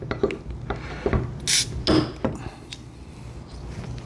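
Crown cap being pried off a glass beer bottle: a few metallic clicks, then a short, nice little hiss of escaping carbonation as the seal breaks, followed by a knock.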